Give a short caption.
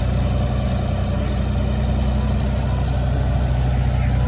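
Komatsu HD465-3 mining dump truck's diesel engine running steadily under load while its hydraulic hoist raises the dump body.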